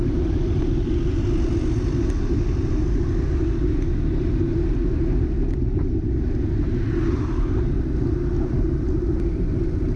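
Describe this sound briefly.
Steady wind and road rumble on a GoPro action camera mounted on a bicycle riding at about 25 km/h. Over it, cars pass close by, each a whoosh that swells and fades.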